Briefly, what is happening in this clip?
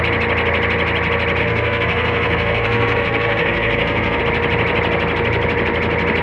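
Electric-powered Roban 800-size Airwolf scale RC helicopter, its motor and rotors running at flying speed with a steady whine as it lifts off the grass and hovers low.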